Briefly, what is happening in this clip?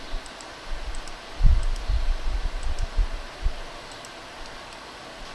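Computer mouse clicking again and again at irregular intervals, each click heard as a short dull thump, while frames are picked one by one.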